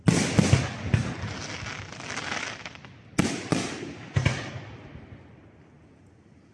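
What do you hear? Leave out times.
Aerial firework shells bursting at a large display.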